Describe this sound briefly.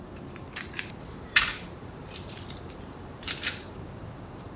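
Scattered sharp clicks, scrapes and paper rustles of a metal lever cookie scoop and parchment paper as chocolate chip cookie dough is portioned and handled.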